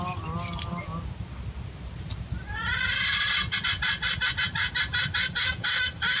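Junglefowl hen calling: a drawn-out wavering call that ends about a second in, then a rising note that breaks into a quick run of clucks, about four a second.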